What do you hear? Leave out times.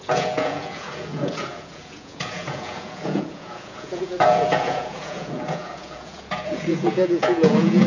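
A long wooden pole stirring and turning straw cattle feed in a large concrete trough: irregular rustling, scraping strokes.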